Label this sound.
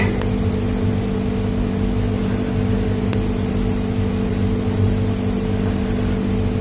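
hum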